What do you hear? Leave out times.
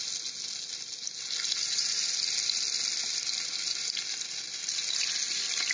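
Marinated fish pieces sizzling in shallow hot oil in a nonstick pan.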